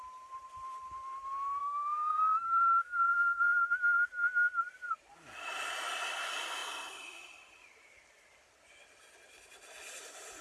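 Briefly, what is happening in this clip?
A man whistling long single notes through pursed lips.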